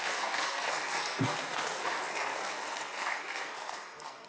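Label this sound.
applause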